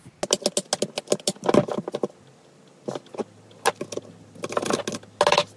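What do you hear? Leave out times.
Irregular clicks, taps and light scrapes as a Makita GA5030R angle grinder is taken apart by hand, its housing and small parts handled and set down.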